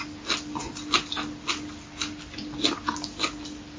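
A person chewing a mouthful of salmon laab and rice, with faint wet smacks and mouth clicks coming at irregular intervals.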